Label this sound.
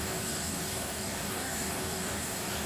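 diesel generator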